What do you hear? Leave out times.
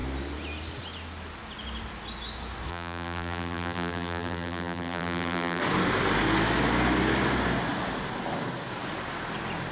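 Outdoor ambience: small birds chirping in short scattered bursts.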